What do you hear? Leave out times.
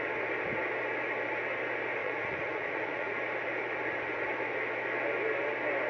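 CB radio receiver hissing steadily with static, its squelch open and no voice coming through, over a steady low hum.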